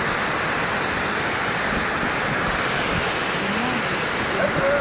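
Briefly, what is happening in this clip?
Peugeot Pulsion scooter on the move: wind rushing over the microphone with engine and road noise.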